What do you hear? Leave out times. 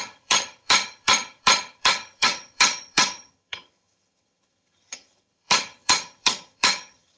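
Hand hammer striking red-hot iron on an anvil, drawing out the flattened arm of a forged cross.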